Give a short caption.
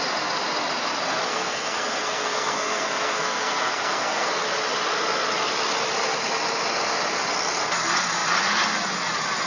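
A procession of large farm tractors driving past one after another, their diesel engines running steadily with tyre noise on a wet road.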